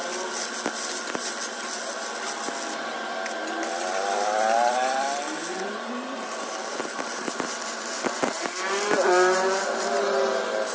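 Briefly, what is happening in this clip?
Stick arc welding on a steel shaft: the electrode crackles and sizzles steadily as a bead is laid around the joint.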